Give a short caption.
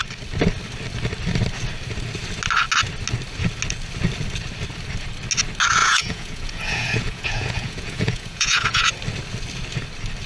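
Mountain bike running fast downhill on a leaf-covered dirt trail: tyres rolling and rattling over leaves and ground, with a steady low rumble of wind on the camera microphone.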